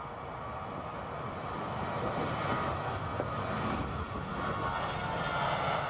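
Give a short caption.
Ryanair Boeing 737-800's two CFM56 turbofan engines at take-off thrust as the jet rolls down the runway, lifts off and climbs away.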